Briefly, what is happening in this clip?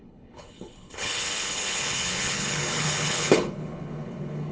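AC TIG welding arc on aluminium from an RTech 211 AC/DC TIG welder.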